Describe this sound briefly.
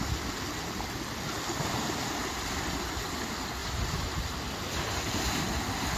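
Small lake waves breaking and washing over a shallow shoreline.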